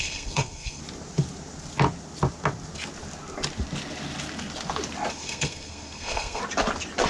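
Knife and meat being worked on a plastic cutting board while trimming venison: scattered sharp knocks and taps, the loudest about a second and one and a half seconds in, and a quick run of small taps near the end.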